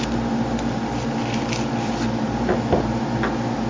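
Paper rustling and crinkling as it is folded over a wooden dowel to close a paper cartridge for a Sharps rifle, with a couple of small clicks about three seconds in. A steady background hum runs under it.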